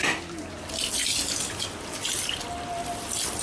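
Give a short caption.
Liquid pouring in a thin stream from a hose into a large aluminium pot of glutinous rice and coconut milk, with sloshing as a long paddle stirs the mix.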